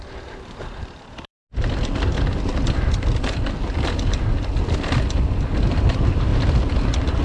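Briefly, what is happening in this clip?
Mountain bike rolling over a rough dirt and stone trail, heard through an action camera's microphone: heavy wind rumble and tyre noise with scattered clicks and rattles.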